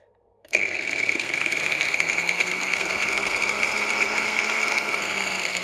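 Angle grinder run through a homemade speed regulator, switched on about half a second in: its motor starts suddenly, spins up over a few seconds and then runs steadily at a reduced speed setting meant for sanding and polishing.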